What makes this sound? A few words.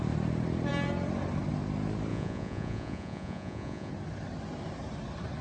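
vehicle engine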